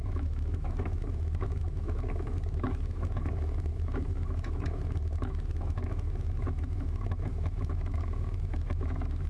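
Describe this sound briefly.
Motorboat under way at speed across a light chop, its engine running with a steady, unchanging deep drone. The sound of water and hull rides over the engine.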